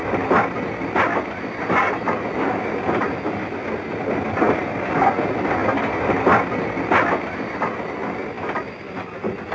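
A small steam tram locomotive and its cars running on the track: a steady rattle with a knock about every three-quarters of a second.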